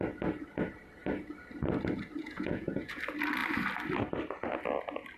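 Clear plastic bag crinkling around a computer keyboard as fingers handle it through the plastic: a run of sharp crackles, with a longer rustle about two and a half to three and a half seconds in.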